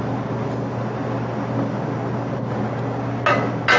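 Steady low hum of kitchen room tone, with two short clinks near the end, about half a second apart, from a metal spoon against a metal ring mold as couscous is packed in.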